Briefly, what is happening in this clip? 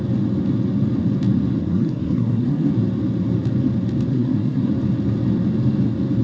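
Steady low roar of an airliner's jet engines and rushing air heard inside the passenger cabin in flight, with a faint steady hum above it.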